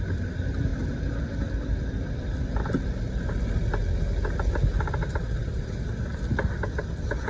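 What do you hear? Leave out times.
Handling noise from an awning being folded and packed away: scattered light clicks and knocks of the frame and fittings.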